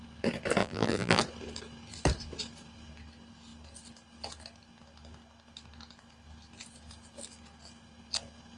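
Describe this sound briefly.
Paper being handled and opened.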